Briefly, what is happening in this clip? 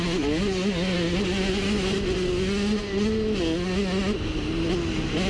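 Motocross bike engine revving hard and falling back over and over as the rider opens and closes the throttle through the track's straights and turns, heard from the rider's helmet.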